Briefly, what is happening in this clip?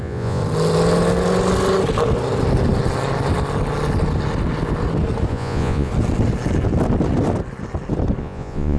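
Koenigsegg Agera RS twin-turbo V8 engines running at low speed with a steady, even note.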